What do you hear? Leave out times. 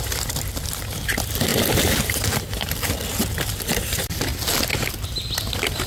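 Dry leaf litter rustling and crackling as mushrooms are picked from the forest floor.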